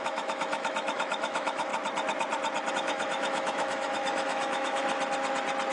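Vertical milling machine running with its face-milling cutter turning over a freshly decked cast-iron Willys L-134 block: a steady mechanical hum with a rapid rhythmic pulsing about six times a second that fades in the second half.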